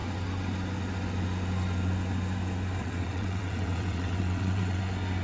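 Kubota combine harvester's diesel engine running at a steady pitch with an even, low drone as the machine cuts and threshes rice.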